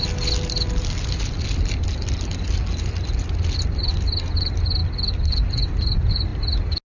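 An insect chirping in a high, even pulse about three to four times a second, breaking off for a few seconds in the middle, over a steady low rumble. The sound cuts off suddenly about seven seconds in.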